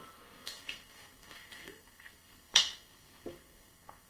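Bottle and metal measuring jigger being handled as advocaat is measured out: a few faint clicks, with one sharp click about three-quarters of the way through, over quiet room tone.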